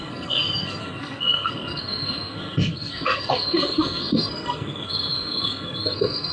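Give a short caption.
Indian Railways passenger train rolling slowly into a station, heard from the coach.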